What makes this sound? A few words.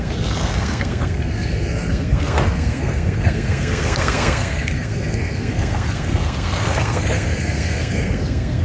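lake waves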